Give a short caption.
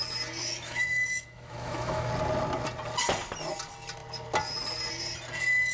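Impact fatigue drop test rig running through its cycle at 12.66 cycles a minute.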